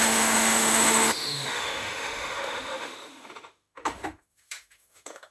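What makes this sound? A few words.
spice grinder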